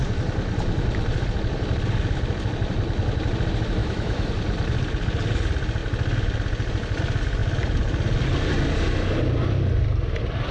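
Motorcycle engine running steadily under way, with a dense low rumble throughout and a brief swell in level near the end.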